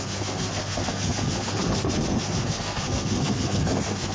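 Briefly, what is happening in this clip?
Old steam-driven mobile sawmill running.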